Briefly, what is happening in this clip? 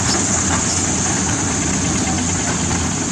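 Caterpillar 320D hydraulic excavator's six-cylinder diesel engine running steadily, a low even hum with no change in pitch.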